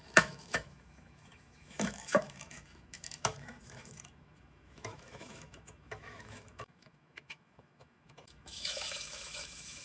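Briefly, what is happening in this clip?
A few sharp knocks and clatters of kitchenware.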